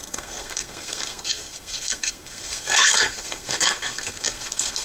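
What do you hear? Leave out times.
Rustling with light clicks and knocks as a clawed gauntlet is pulled on over a 3D-printed plastic bracer.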